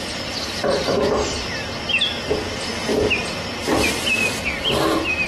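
Light wooden clicks and taps, about six spread over a few seconds, as thin pine sticks are handled in a wooden basket frame, with faint bird chirps in the background.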